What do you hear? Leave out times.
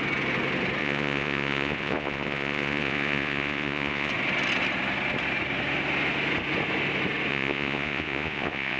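John Deere 4520 tractor's six-cylinder turbocharged diesel engine running steadily.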